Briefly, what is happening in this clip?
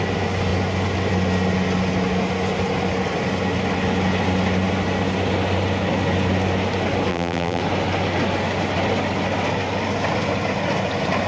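Kubota DC-70 rice combine harvester's diesel engine running steadily under load as the machine cuts through standing rice, a steady low hum with mechanical clatter on top.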